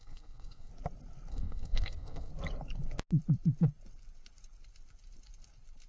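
Underwater recording through a camera housing: low rumbling water noise with scattered clicks and knocks, louder for a second or two before the middle. Just before the middle there is a sharp click, then four or five quick low pulses, then a quieter rumble.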